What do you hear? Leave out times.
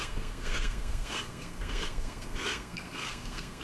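A woman biting into and chewing a Pillsbury Cinnamon Toast Crunch cookie.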